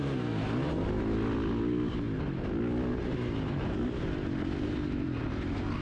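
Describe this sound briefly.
KTM 450 SX-F's single-cylinder four-stroke engine revving hard under riding, its pitch rising and falling continuously with the throttle.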